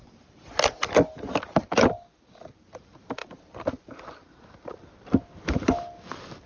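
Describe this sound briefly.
Handling noise from a phone or tablet being picked up, bumped and set back down, along with a spiral-bound sketchbook being repositioned.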